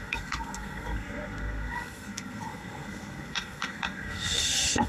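Thin wooden sticks knocking against each other and against the hive's wooden frames as they are gathered up: a few short, sharp clicks, two near the start and a quick run of three past the middle, with a brief rustle near the end.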